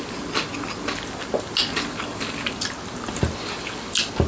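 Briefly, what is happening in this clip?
Close-miked chewing and mouth sounds of a person eating rice and side dishes by hand, with many scattered sharp wet clicks and smacks.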